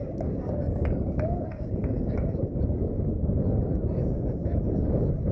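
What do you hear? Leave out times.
Indistinct voices of people at a ballfield, no clear words, over a steady low rumble that is the loudest part of the sound.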